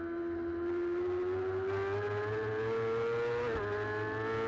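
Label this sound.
motorcycle engine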